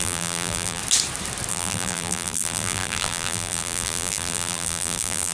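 Small campfire of thin sticks and damp tinder crackling quietly, with scattered sharp pops, the loudest about half a second in and just before two and a half seconds in. The heavy smoke shows moisture still in the wood.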